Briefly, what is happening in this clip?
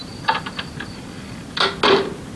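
Door being shut as a man steps into a quiet room: scattered soft clicks, knocks and footsteps.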